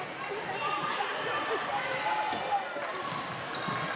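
Busy indoor volleyball hall: overlapping, indistinct chatter of players and spectators, with volleyballs bouncing and slapping on the hard court floor in short sharp knocks throughout.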